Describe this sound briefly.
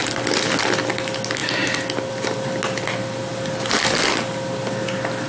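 Pipe tobacco sample packets crinkling as they are handled.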